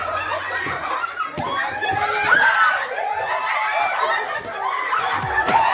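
A group of people laughing hard together, many voices overlapping.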